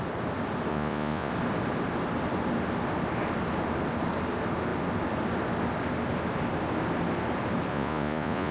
cart with plastic wheels on asphalt outside store
a store employee rolls a cart with plastic wheels on an asphalt parking lot